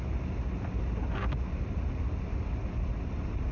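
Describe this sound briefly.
Inside a car driving slowly on a wet road: steady engine and road rumble with tyre noise on the wet surface.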